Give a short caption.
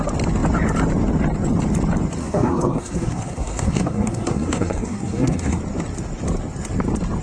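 Wind buffeting the phone microphone as an e-bike rides along a road, with a steady rumble and many short knocks and rattles throughout.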